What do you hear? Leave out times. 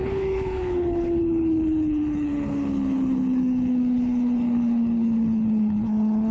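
Supersport motorcycle engine running hard at high revs under the rider, with heavy wind rush.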